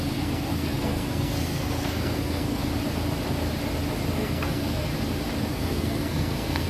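Canal boat's engine idling, a steady low rumble.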